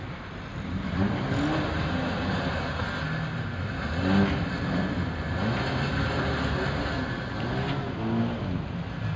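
Car engine being revved repeatedly over a running idle, each blip of the throttle rising and falling in pitch.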